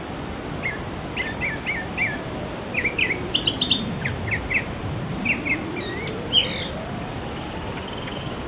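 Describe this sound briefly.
Northern mockingbird singing in bursts of short chirping notes and repeated phrases.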